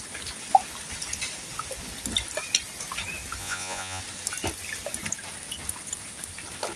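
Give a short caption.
Water falling into a shallow muddy pool: faint, irregular drips and plinks of splashing over a soft hiss.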